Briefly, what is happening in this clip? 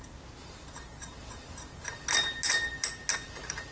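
Metal parts of a Yamaha Cygnus X scooter's belt drive (variator pulley, drive face, washer) clinking and knocking against each other as they are handled and fitted by hand onto the shaft, in scattered sharp clinks.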